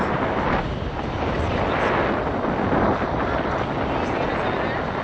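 Wind rushing over the onboard camera microphone of a Slingshot ride capsule swinging high in the air, a steady buffeting that gusts louder with a deeper rumble near the end.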